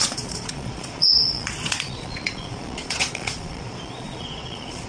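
A spoon sprinkling spice powder onto chicken in a steel bowl: a few scattered light taps and clicks, the loudest a brief high ring about a second in.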